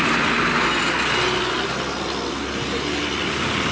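Truck engines running close by on a road: a steady low rumble under an even wash of road and street noise.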